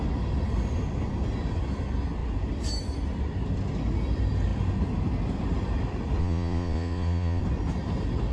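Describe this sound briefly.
Freight train of open-top hopper cars rolling past close by: a steady loud rumble and clatter of steel wheels on the rails.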